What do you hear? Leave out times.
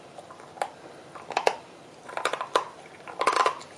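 Cavalier King Charles spaniel crunching and gnawing an ice cube: irregular sharp cracks and crunches in bouts, with a few quieter pauses between them.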